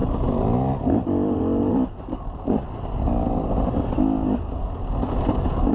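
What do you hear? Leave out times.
Dirt bike engine heard from the bike itself, revving up and down as it rides a rough trail.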